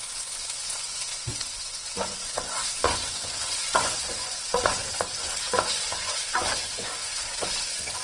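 Raw rice frying in hot oil in a nonstick pan, sizzling steadily, as a wooden spoon stirs it and scrapes the pan bottom about once or twice a second from about two seconds in. The rice is being toasted golden before the blended tomato is added, as for Mexican rice.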